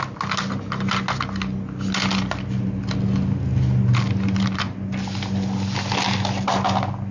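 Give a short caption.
Plastic toy vehicles clicking and clattering as they are handled and set against each other in a wicker basket, with irregular knocks throughout. A steady low hum runs underneath.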